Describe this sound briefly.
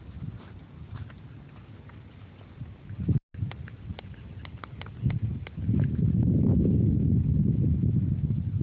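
Gusty wind buffeting the camera microphone.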